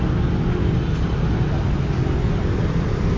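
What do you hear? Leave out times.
Street-market ambience: a steady low rumble of road traffic and passing scooters, with indistinct voices of people nearby.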